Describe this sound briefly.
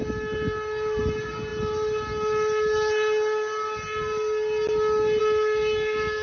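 A long, steady blast from a horse-drawn carriage's hooter, held on one pitch.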